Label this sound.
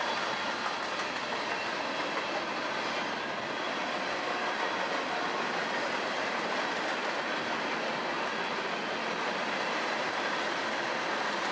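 freight train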